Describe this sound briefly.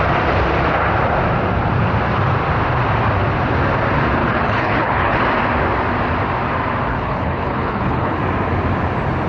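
Airbus A319CJ jet, powered by two IAE V2500 turbofan engines, landing and rolling out on the runway.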